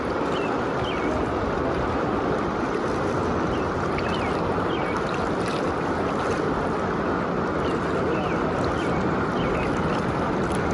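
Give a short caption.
A wide, shallow creek's current flowing past the bank as a steady, even rush.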